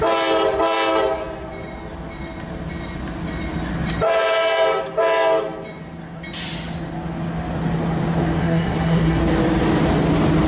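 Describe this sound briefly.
CSX CM44AC diesel locomotive (a rebuilt GE AC4400CW) sounding its multi-tone air horn in four blasts.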